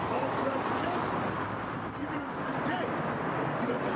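Steady road traffic noise from a busy street, an even rush with no breaks, with a man's voice speaking faintly over it.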